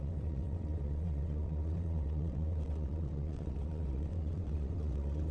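Airbus A320 jet engines running at high thrust on the takeoff roll, heard from inside the cabin as a loud, steady low rumble with a faint steady whine above it.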